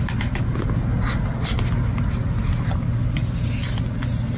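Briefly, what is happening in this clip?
Hexagonal tarot cards being squared up and shuffled by hand.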